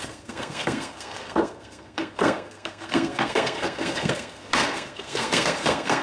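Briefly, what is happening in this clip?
Box cutter slicing through the packing tape and cardboard of a large shipping box, in irregular scraping strokes with tearing and rustling of cardboard.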